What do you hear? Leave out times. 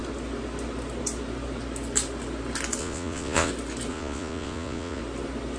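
Foil wrappers of beef bouillon cubes crinkling as they are unwrapped by hand.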